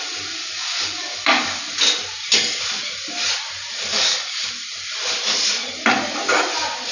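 A spoon stirring the grated amla and sugar mixture in a pan, scraping quietly. Three sharp knocks of the spoon against the pan come about half a second in, a second later, and again near the end.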